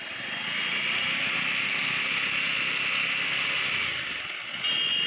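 Motorcycle engine running steadily, growing louder over the first second or so. A steady high-pitched tone joins about five seconds in.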